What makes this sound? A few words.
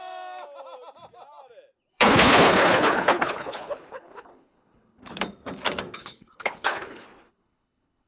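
machine gun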